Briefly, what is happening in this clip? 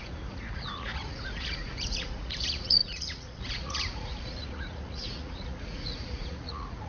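Wild birds calling: scattered high chirps and short songs.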